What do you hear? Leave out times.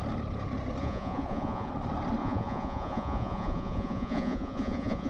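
Triumph Tiger 800XC's three-cylinder engine running while the motorcycle is ridden slowly over a dirt and rocky trail.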